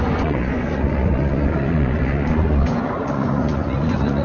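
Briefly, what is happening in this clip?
A steady, low engine drone with wind rumbling on the microphone.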